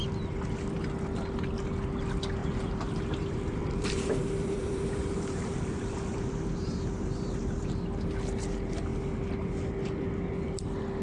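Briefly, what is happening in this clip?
Steady drone of a ship's engine, one constant hum at a fixed pitch, over wind and water noise, with a few faint clicks.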